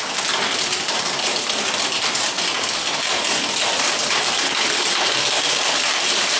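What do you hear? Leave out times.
A choir's body-percussion rainstorm.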